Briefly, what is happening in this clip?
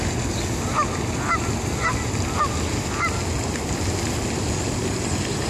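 Geese honking.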